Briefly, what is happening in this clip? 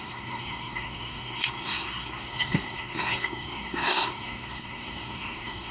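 Steady high-pitched insect chorus with a regular pulsing rhythm, with scattered sharp clicks and knocks.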